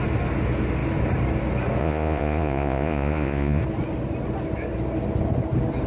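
Steady low hum and rumble of ship's machinery running, with faint voices in the background.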